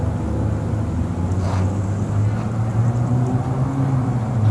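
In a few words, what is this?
rumble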